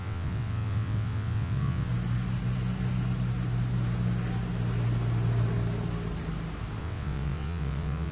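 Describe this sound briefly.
Komatsu PC200 hydraulic excavator's diesel engine running steadily as the machine travels on its steel tracks.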